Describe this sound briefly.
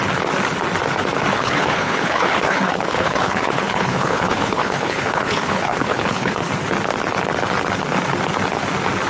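Steady rain falling on a tarp shelter: a dense, unbroken patter of countless drops.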